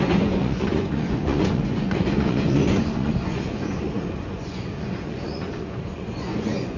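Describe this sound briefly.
Passenger train running, heard from inside the carriage: a steady low rumble with wheels clicking and clacking over the rails.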